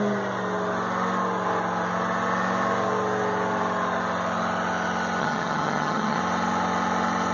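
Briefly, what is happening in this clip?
1960 Detroit Diesel 4-71, a two-stroke four-cylinder diesel, running.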